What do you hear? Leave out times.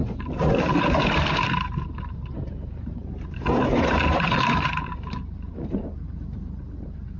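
Orange plastic tub being picked up and loaded into the bed of a utility vehicle whose engine hums steadily at idle.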